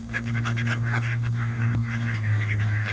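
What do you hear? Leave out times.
A close flock of American coots and mallards calling: many short quacking and clucking calls overlapping throughout, over a steady low hum.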